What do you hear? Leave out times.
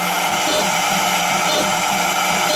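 CNC router spindle running steadily with a high whine while its small end mill cuts a honeycomb of pockets into a wooden board.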